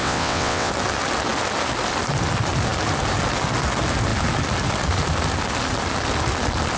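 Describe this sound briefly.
Steady rain falling on open water, an even, unbroken hiss of drops.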